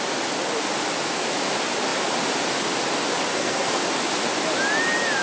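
River rapids rushing steadily over rocks. About four and a half seconds in, a single thin whistle-like tone begins, rising a little, then dipping and holding.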